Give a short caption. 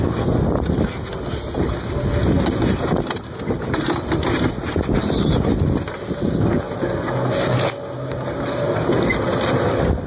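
Golf cart driving along, heard as wind and rubbing noise on the phone's microphone, with scattered knocks and bumps.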